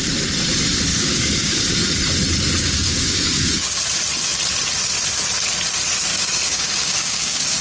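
Breaded fish pieces frying in hot oil in a small pan over a portable propane stove, a steady sizzle. A low rumble sits underneath for the first few seconds, then about four seconds in the sizzle turns close, bright and hissy.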